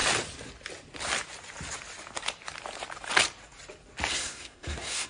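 Sheets of paper rustling and crinkling as gloved hands handle them and spread them out, in a string of irregular short rustles.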